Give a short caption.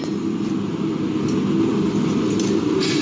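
Forged iron pieces clinking and knocking now and then as they are handled, over a steady low rumble.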